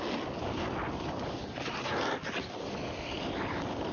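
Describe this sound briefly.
Wind rushing over a GoPro's microphone while snowboarding at speed, mixed with the snowboard's edges scraping across groomed snow through turns.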